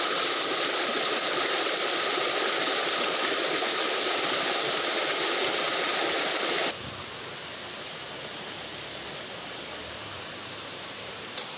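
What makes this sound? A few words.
ambient noise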